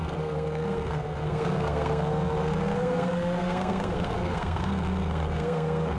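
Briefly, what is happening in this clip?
Several micro sprint car engines running close by, steady with throttle blips. Now and then a car revs or passes, its pitch sweeping up and down.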